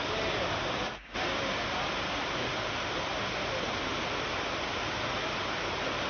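Heavy rain pouring down in a steady hiss, which cuts out briefly about a second in.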